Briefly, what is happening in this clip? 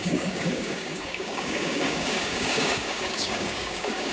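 African bull elephants wading and drinking in a waterhole: water sloshing, trickling and splashing.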